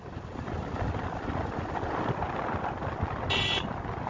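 Motorcycle riding along a road, wind buffeting the microphone over the engine's low rumble, with a brief high hiss about three and a half seconds in.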